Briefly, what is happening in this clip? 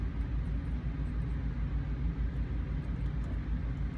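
Steady low mechanical hum, with faint short clicks scattered through it.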